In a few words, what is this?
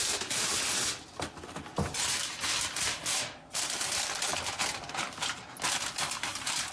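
aluminium foil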